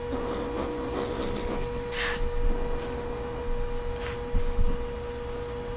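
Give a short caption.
Siamese kitten wrestling and biting at a hand.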